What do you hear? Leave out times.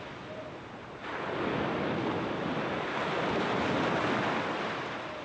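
Small ocean waves washing up on a sandy beach.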